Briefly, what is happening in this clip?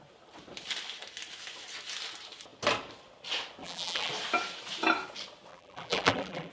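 A measuring spoon and ingredients scraping and clinking in a glass mixing bowl, in a string of short, irregular sounds.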